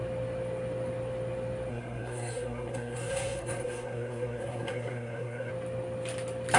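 Marker pen drawing short strokes on pattern paper along a metal ruler, with faint scratches over a steady background hum, and one sharp knock near the end.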